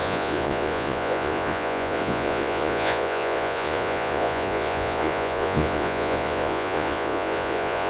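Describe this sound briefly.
Shallow rocky creek running: a steady, even rush of flowing water.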